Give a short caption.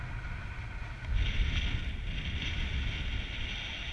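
Wind buffeting an action camera's microphone: a steady low rumble.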